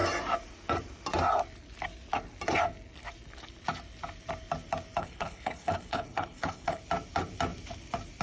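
Spatula scraping and stirring scrambled eggs and salami in a frying pan. From about three and a half seconds in, it knocks against the pan in a quick regular run, about four a second, chopping the eggs into small pieces.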